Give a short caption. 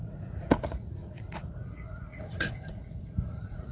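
Scattered sharp knocks and clicks as large striped catfish are cut and handled on a round wooden chopping board.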